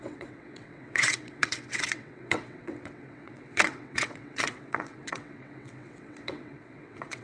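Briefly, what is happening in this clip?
Irregular sharp clicks and light taps, often in quick runs of two or three, from a brush working seasoned sauce over a salmon fillet and vegetables in a plastic-lined glass baking dish. A steady low hum runs underneath.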